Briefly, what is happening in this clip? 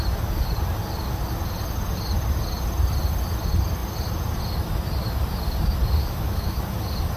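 Crickets chirping steadily in an even rhythm, over a low rumble of wind on the microphone.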